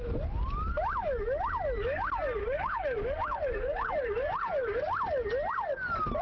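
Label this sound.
police siren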